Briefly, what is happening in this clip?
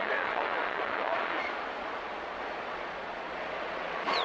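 CB radio receiver on a crowded skip channel: steady static with faint, garbled voices of distant stations underneath.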